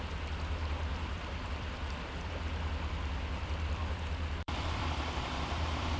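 A steady low engine rumble under an even hiss, broken by a brief dropout about four and a half seconds in.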